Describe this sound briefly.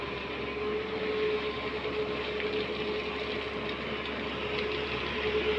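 SANY crawler excavator's diesel engine running steadily as the boom and bucket dig, with a steady whine held over the engine noise.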